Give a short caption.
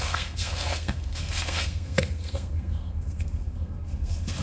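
Soapy sponge squeezed by hand during a fake rinse with Pine-Sol: irregular wet squelches and crackling suds with a few sharper pops, over a steady low hum.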